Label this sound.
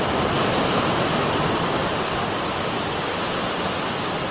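surf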